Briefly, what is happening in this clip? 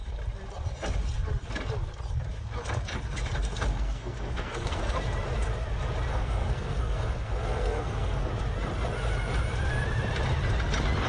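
Electric UTV driving over a rough desert dirt trail.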